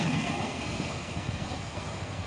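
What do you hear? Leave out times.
Ex-Tokyo Metro 6000 series KRL electric commuter train passing close by, its wheels rumbling and clattering over the rails.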